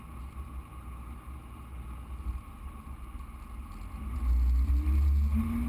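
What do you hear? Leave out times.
Jeep Wrangler JK driving a dirt trail: a steady low engine and drivetrain rumble.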